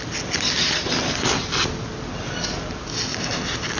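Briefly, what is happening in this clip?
Plastic sleeve pages of a display book being turned, crinkling and rustling in a few short bursts.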